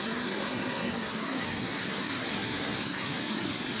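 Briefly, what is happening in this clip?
Freight train of hopper wagons behind an FS E.652 electric locomotive rolling past at close range: a loud, steady rumble of steel wheels on rail.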